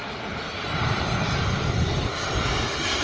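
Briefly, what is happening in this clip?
Jet airliners passing low overhead on landing approach. The engine noise swells to a loud peak with a whine sweeping in pitch as each one goes over.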